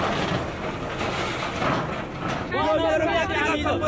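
Escorts Digmax II backhoe loader's diesel engine running as it pulls down corrugated iron sheeting, with a couple of sharp metal knocks. About three seconds in, a man starts speaking loudly over a crowd.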